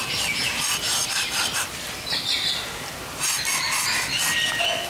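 A tilapia scraped against a boti's curved iron blade: a series of short, irregular rasping strokes as the scales are scraped off.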